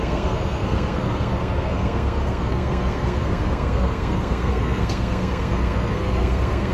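A city bus's diesel engine idling, a steady low rumble, amid street traffic noise.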